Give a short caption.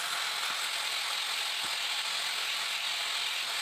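Electric angle grinder with a sanding disc, running loud and steady as it sands a bamboo frame.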